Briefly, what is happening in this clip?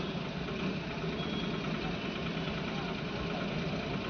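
Road traffic in slow, congested city traffic: engines running steadily in a continuous hum.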